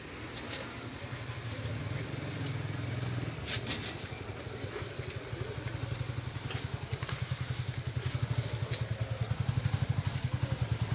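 A motor engine running with a fast, even throb, growing louder over the last few seconds. A high, evenly pulsing trill runs alongside it, with a few faint clicks.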